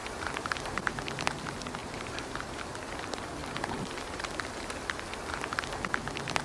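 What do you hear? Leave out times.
Steady outdoor hiss with many small, irregular ticks and crackles throughout, of the kind light rain makes pattering on leaves.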